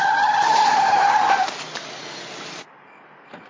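A car's tyres squeal loudly under hard emergency braking for about a second and a half, then skid on with a hissing scrub until the sound cuts off suddenly about two and a half seconds in.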